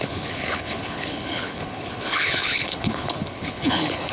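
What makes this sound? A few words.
cord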